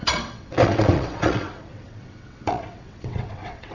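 About half a dozen sharp, unevenly spaced knocks and clatters as crab shell is cracked with a small hammer on a wooden cutting board.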